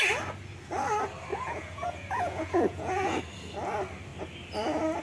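Young puppies whimpering and whining as they play-fight, with one sharp yelp right at the start, the loudest sound, followed by a string of short whimpers about every half second.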